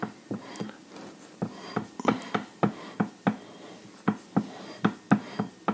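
A steady run of short, sharp ticks or taps, about three a second.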